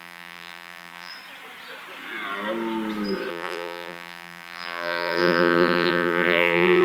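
Red deer stag roaring in the rut: a shorter bellow about two and a half seconds in, then a longer, louder one lasting about three seconds.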